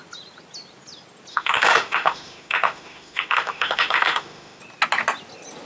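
Typing on a computer keyboard: several quick runs of keystrokes with short pauses between them, starting about one and a half seconds in.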